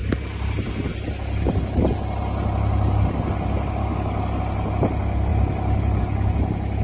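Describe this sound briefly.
Steady low rumble throughout, with a flock of sheep close by.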